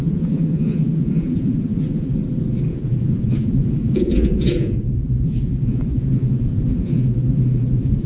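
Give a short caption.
Steady low machine hum with a few short knocks and clatters.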